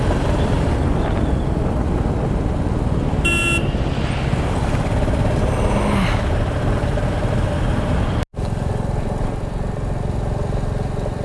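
Motorcycle engine running steadily under riding wind and road noise. There is a short horn beep about three and a half seconds in, and the sound drops out for an instant just before nine seconds.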